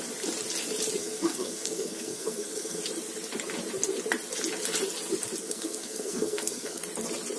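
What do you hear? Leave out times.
Hot oil sizzling steadily in a kadai with a scatter of small crackles, as bite-sized chicken pieces finish frying.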